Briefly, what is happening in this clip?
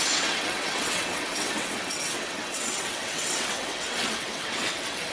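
Freight cars of a long mixed train (tank cars, hoppers and boxcars) rolling past: a steady rumble of steel wheels on rail, with repeated clicks over the rail joints and brief high wheel squeals.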